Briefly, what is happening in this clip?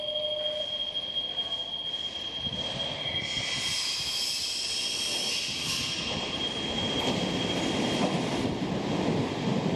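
Nankai 8000-series airport express train passing through a station without stopping.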